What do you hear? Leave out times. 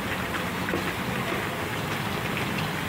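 Light rain falling.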